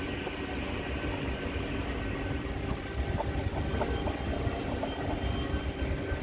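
Steady low rumbling background noise, with a few faint clicks about three to three and a half seconds in as the plastic oil filter housing cap is handled and fitted.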